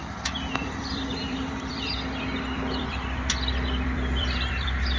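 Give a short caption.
Outdoor ambience: small birds chirping over a steady low rumble, with a few faint clicks.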